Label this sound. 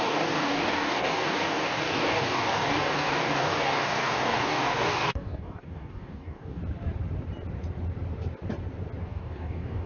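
aircraft noise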